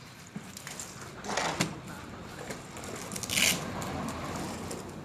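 Handling of a padded fabric cover: rustling and small knocks, with a short noisy tearing sound a little past halfway through, the loudest moment.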